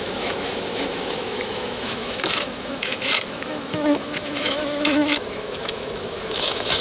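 Honeybees buzzing steadily around their exposed nest, with one bee's buzz passing close about halfway through. A few light taps and scrapes of a wooden stick digging into soil among stones.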